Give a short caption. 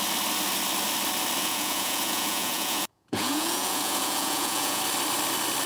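Electric drill turning a bit through a flexible-shaft extension, drilling into a steel hinge pin seized in its metal sleeve: two long steady runs, each spinning up quickly.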